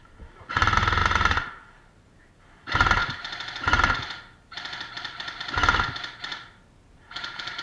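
Airsoft rifle firing on full auto in five short bursts, each a rapid rattle of shots lasting up to about a second.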